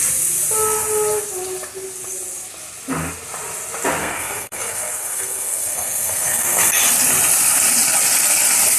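Sliced mushrooms sizzling in butter and olive oil in a cast-iron skillet while cream is added, with a single utensil knock about three seconds in. The sizzling grows louder over the last couple of seconds as the cream is stirred in with a spatula.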